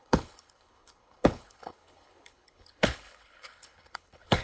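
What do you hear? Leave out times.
Axe chopping into a standing dead tree of soft, punky wood.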